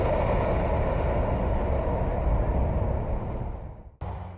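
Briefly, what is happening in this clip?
A low-flying airliner passing overhead.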